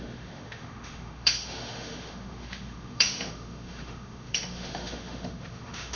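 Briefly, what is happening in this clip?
Metal rolling pin rolling out dough on a wooden board.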